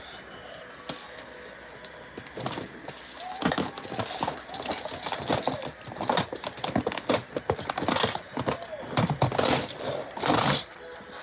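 Small plastic containers and loose nail-art pieces being rummaged through and handled while rhinestone bling is fetched: a run of irregular clicks and rattles, with two louder clatters near the end.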